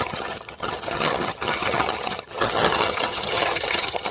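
Plastic wrapping of a Mi Sedaap instant-noodle multipack crinkling and rustling in irregular bursts as hands pull the packets out of the outer bag.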